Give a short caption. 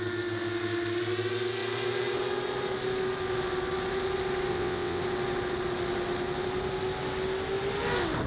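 Brushless motors and 5-inch propellers of an FPV quadcopter, recorded by the camera on board, giving a loud, steady whine in flight.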